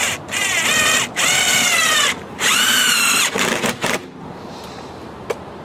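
Cordless drill driving a 1 5/8-inch pan head self-drilling screw through a window's nail fin. The motor whines in four runs, its pitch dipping and recovering under load as the screw drills in, then gives a few short pulses about three and a half seconds in as the screw is finished.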